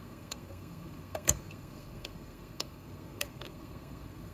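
A handful of faint, scattered clicks and taps as fingers handle the small plastic jumpers and wires on the VFD's circuit board inside its plastic enclosure. The loudest click comes about one and a half seconds in.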